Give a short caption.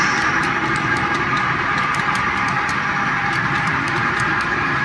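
Model railroad freight cars rolling past on the track: a steady rolling hum with a faint whine, and light, irregular clicking of the wheels.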